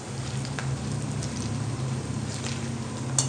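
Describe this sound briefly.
Chopped onion sizzling steadily in hot oil in a metal kadai, stirred with a metal spatula that now and then clicks and scrapes against the pan. The onion is being sautéed until it turns translucent.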